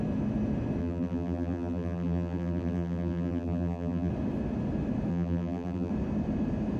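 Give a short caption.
Steady cabin noise inside an Airbus A321 airliner on approach: the even drone of its jet engines and the rush of air past the fuselage, with a low hum and faint high steady whines.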